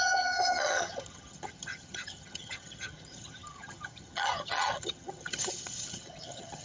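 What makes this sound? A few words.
chicken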